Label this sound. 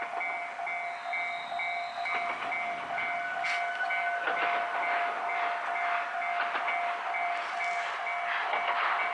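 level crossing alarm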